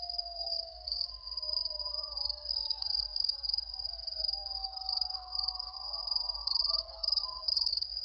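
Crickets chirping in a steady, pulsing high trill, with fainter wavering, gliding tones beneath; the chirps grow louder about six seconds in.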